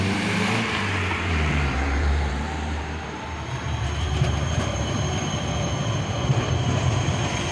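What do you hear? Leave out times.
Škoda 14T low-floor trams running past on street track.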